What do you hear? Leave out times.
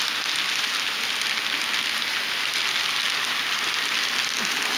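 Model railroad coal train of hopper cars and a caboose rolling past on the track.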